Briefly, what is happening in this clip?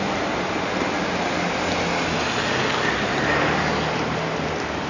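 City street traffic: a steady wash of vehicle and tyre noise with the low hum of running engines.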